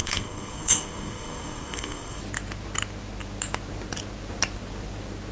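A few light, irregular clicks and ticks from small hand tools and wire being handled, the sharpest about half a second in, over a faint steady hum.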